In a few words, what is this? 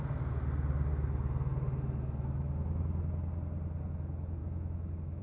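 truck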